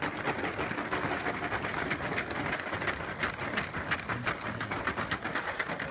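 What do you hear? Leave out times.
Numbered raffle tiles being shaken in a bag, clattering against each other in a fast, continuous rattle.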